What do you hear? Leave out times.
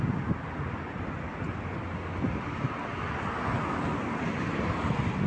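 Road traffic rumbling.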